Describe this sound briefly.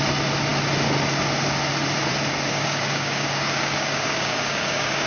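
Combine harvester running steadily while harvesting with a stripper header: a constant machinery hum with a dense hiss.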